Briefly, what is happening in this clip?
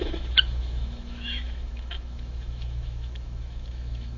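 Short, sharp high chirps and clicks from parrots at a seed feeder, scattered throughout.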